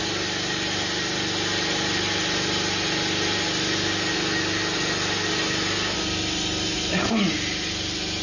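Steady mechanical hum of a cylinder boring machine's motor running, several constant tones at an even level, with no cutting bursts or changes.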